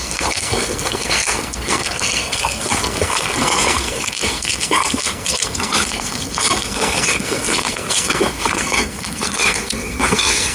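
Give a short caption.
Water sloshing and splashing in quick, irregular splashes as several dogs paddle through a lake.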